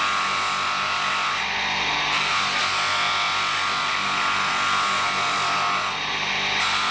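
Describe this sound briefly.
Electric bench motor spinning a buffing wheel, with a wooden knife handle pressed against it: a steady motor whine under a grinding rub of wood on the wheel.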